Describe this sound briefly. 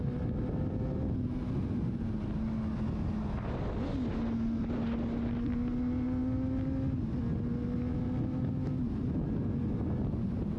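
Honda CBR1000RR's inline-four engine running at freeway speed under the rider, its pitch holding steady with slow rises and small dips, over a heavy rush of wind.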